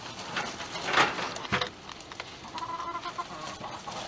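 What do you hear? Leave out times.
Farm fowl clucking.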